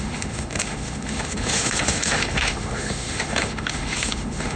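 Lined notebook paper rustling and crinkling as pages are handled and turned, with a run of sharp crackles about two seconds in and more near the end.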